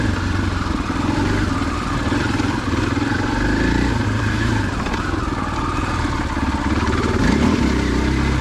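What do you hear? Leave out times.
KTM 500 EXC-F's single-cylinder four-stroke engine running as the dirt bike is ridden along single track, its revs rising and falling with the throttle.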